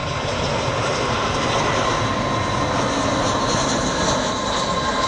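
Jet airliner engines: a steady rush of noise with a constant high whine over it.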